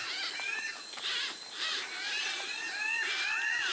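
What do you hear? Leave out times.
Tropical rainforest ambience.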